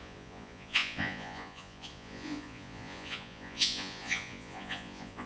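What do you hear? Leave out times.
Person chewing mouthfuls of roti dipped in tarka, with many short sharp mouth clicks coming at an irregular pace.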